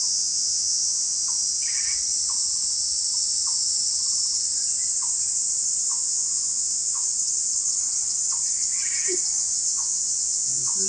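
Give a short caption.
Crickets singing in a dense chorus: a steady high-pitched trill.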